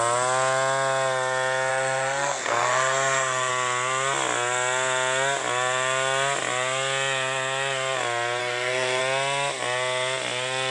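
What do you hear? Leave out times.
Two-stroke chainsaw cutting through a tree trunk at its base.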